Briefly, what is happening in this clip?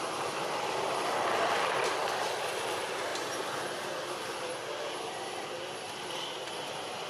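Outdoor background noise that swells and fades several times, like something passing at a distance.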